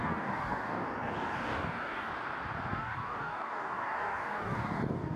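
Outdoor field recording: a steady rushing hiss with gusts of wind buffeting the microphone, the buffeting heavier near the start and end. The top of the hiss drops away near the end.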